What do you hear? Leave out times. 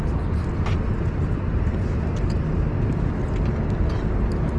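Steady low outdoor rumble with a few faint clicks scattered through it.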